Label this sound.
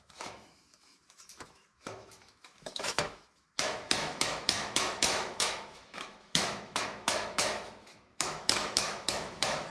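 hammer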